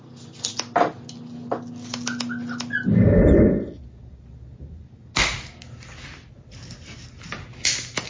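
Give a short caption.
Irregular sharp clicks and snaps of soldering tools, a soldering iron and a spring-loaded desoldering pump, working on the nickel tabs of a BMS board while it is being desoldered from a lithium battery pack.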